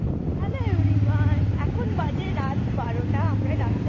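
A vehicle engine running with a steady low hum, and a high-pitched voice talking over it in short lively phrases.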